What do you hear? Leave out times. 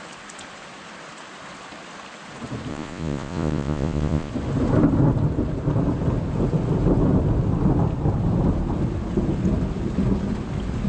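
Steady rain falling.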